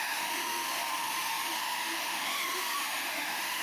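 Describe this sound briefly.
Small FPV quadcopter's motors and propellers whining, the pitch wavering up and down with the throttle, flown on broken propellers.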